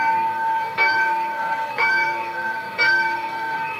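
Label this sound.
crossing bell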